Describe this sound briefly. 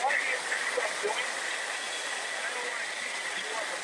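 Steam cleaner's single-hole nozzle blasting a jet of steam.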